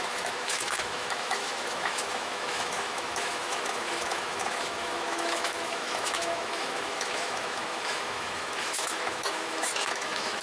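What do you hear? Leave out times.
Wood chisel paring and scraping the sawn V-notch of a small workpiece held in a bench vise.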